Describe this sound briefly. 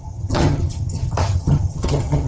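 Stainless wall oven being worked: the door opened and a metal sheet pan holding glass baking dishes slid onto the wire rack, with scattered clicks and clatter over a steady low hum.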